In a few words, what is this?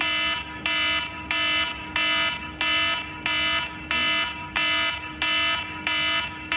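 phone alarm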